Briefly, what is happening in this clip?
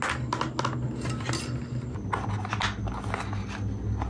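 Hollow plastic toy RC car bodies handled and turned over by hand: scattered small clicks and taps.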